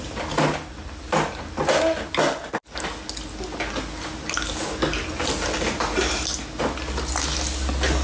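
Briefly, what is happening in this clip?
Close-miked eating: chopsticks clicking and scraping against a glass plate in many short, irregular taps, mixed with wet chewing of saucy boneless chicken feet, over a steady low hum.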